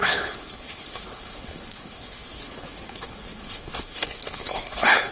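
Nylon paracord being wrapped around and pulled through a bundle of three short wooden sticks for a tripod lashing: two brief swishes of cord, one just after the start and one near the end, with faint handling clicks between.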